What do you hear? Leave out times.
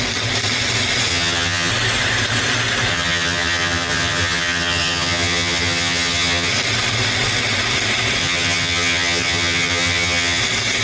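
Buffalo meat and water spinach sizzling as they are stir-fried in a pan, a steady hiss over a constant low hum.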